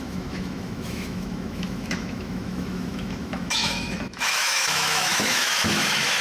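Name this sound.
power tool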